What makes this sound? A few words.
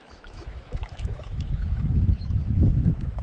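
wind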